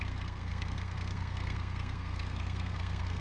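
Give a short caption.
Engine of a Pettibone rough-terrain mobile crane running steadily, with a deep low hum, while the crane holds a load on its hook.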